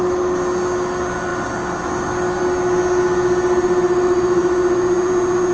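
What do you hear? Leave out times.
Polin tilt-bowl spiral mixer running, its electric motor and drive giving a steady hum.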